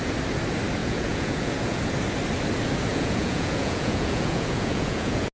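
Steady rushing noise of wind and rough, heavy surf, even and without a break, cutting off suddenly near the end.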